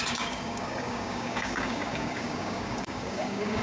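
Trigger spray bottle spritzing water in quick repeated strokes, stopping about half a second in. Then a couple of light handling sounds over a steady low hum.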